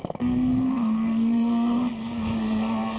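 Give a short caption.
Rally car engines revving hard under full throttle up a hillclimb course: the engine note climbs and drops back again and again with gear changes, as one car after another passes.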